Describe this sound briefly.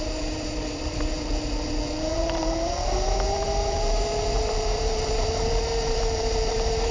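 GoPed PPV electric scooter's Torkinator motor whining under way.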